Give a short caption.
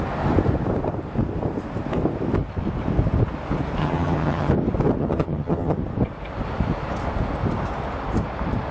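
A vehicle engine running at idle with a steady low hum.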